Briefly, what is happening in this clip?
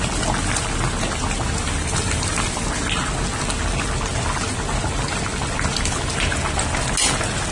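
Pan of chopped vegetables simmering in broth, bubbling with a steady stream of small pops.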